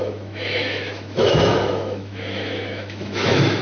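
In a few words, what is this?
breathing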